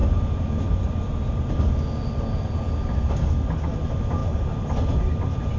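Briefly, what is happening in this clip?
Diesel railcar running along the track, heard from inside the cab as a steady low rumble of engine and wheels, with occasional knocks from the rail joints.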